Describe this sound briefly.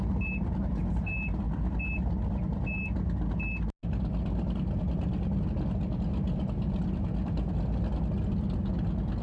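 Offshore powerboat's engines climbing steadily in pitch as the boat closes in at high speed.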